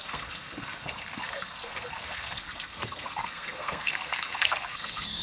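Shallow river current trickling and lapping around a kayak, with small splashes as a fish is let go by hand. Near the end, insects start a steady high trill.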